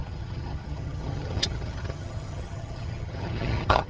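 Steady low rumble of a car's engine and road noise heard inside the cabin. A sharp click comes about one and a half seconds in, and a short, louder noise just before the end.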